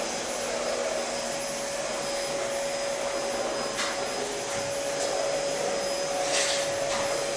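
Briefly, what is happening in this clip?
Steady machine whir: an even hiss with a constant mid-pitched hum, broken by a few faint clicks and knocks.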